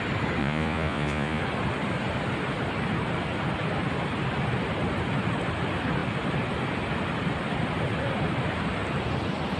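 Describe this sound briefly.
Wet snow avalanche pouring down a stream gully: a steady rushing noise that holds even throughout.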